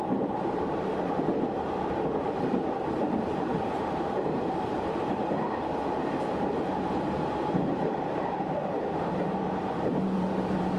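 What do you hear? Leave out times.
Sanriku Railway Class 36 diesel railcar under way, heard from inside the car: steady engine and running noise with the wheels rolling on the rails.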